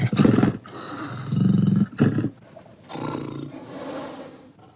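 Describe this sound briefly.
Tiger roaring.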